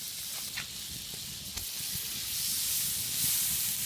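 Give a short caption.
Butter and tilapia fillets sizzling in a perforated pan over a campfire.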